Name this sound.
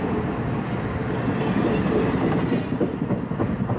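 passenger train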